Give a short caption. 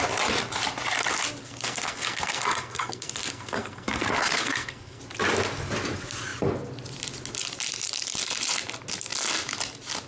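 Panini Chronicles football card box and its foil-wrapped packs being torn open by hand: irregular crinkling and tearing of wrapper and cardboard, with several sharp rips.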